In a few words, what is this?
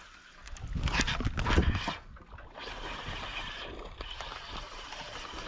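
fishing reel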